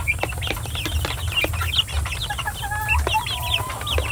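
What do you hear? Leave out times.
Young H&N Dominant CZ chickens pecking feed from plastic feeder trays: a dense patter of quick beak clicks, with soft clucks and chirps now and then.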